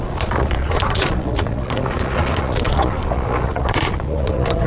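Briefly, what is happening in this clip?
Dominoes clicking and clacking on a wooden tabletop as players draw their tiles from the pile and stand them on edge: irregular sharp clicks.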